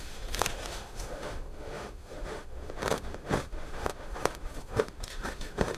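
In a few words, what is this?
ice eating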